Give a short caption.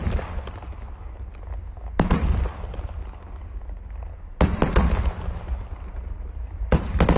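Aerial fireworks shells bursting.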